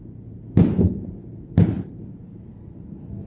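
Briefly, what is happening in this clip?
Boxing gloves punching a hanging heavy bag.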